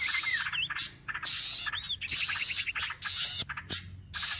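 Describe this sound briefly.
Bird-lure recording of a noisy chorus of many small songbirds chirping and twittering without pause, with quick rising and falling whistles overlapping one another.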